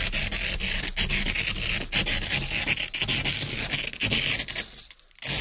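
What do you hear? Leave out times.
Velcro hook-and-loop strips being peeled apart one by one.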